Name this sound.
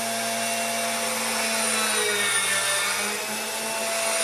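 electric motor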